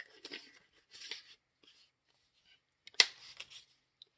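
Spice containers and their packaging being handled on a kitchen counter: scattered rustles and soft clicks, with one sharper click a little past two and a half seconds in.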